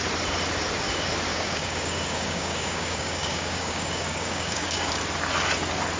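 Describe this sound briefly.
Outdoor campsite ambience of insects chirring in a steady high-pitched drone, over a low steady hum.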